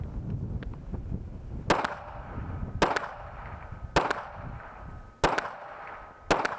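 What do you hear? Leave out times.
A shot timer's short high start beep.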